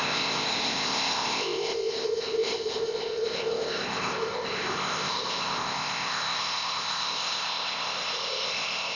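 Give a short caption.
F-22 Raptor jet engines running at taxi power: a steady jet rush with a high, steady whine, and a lower tone that comes and goes.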